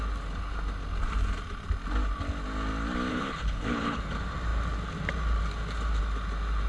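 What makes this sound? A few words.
dirt bike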